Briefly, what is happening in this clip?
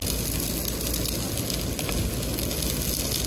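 White sausages sizzling and spitting as they fry on a small butane-propane camping stove.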